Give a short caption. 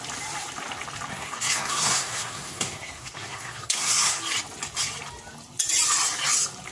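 A thin curry bubbles in a metal kadai while a metal spatula stirs it, scraping and clinking against the pan.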